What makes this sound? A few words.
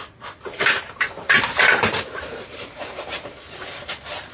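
knife on cardboard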